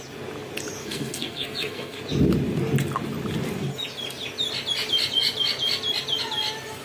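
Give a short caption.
A bird calling in the background: quick high chirps repeated in runs, the longer run about ten notes.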